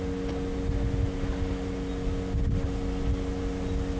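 Steady low electrical hum of a few held tones, with faint handling bumps and one soft knock about two and a half seconds in.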